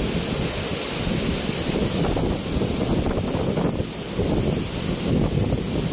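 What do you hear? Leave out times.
Steady rushing of a tall waterfall pouring onto rocks, with wind and spray buffeting the microphone.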